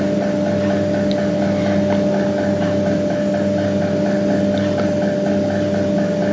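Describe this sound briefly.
Steady electrical-sounding hum made of several held tones.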